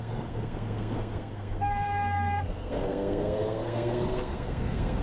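Triumph Street Triple 765's inline-three engine running at low revs in traffic. About two seconds in a vehicle horn honks once, held for under a second. Then the engine note rises steadily as the bike accelerates.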